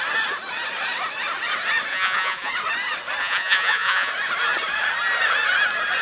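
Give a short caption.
A flock of black-hooded gulls calling all at once, a dense, unbroken chorus of short arching cries, as they crowd the water feeding on fish.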